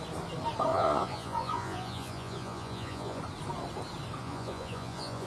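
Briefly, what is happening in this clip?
Desi chickens clucking in short calls.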